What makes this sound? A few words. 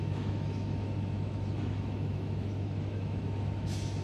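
machine hum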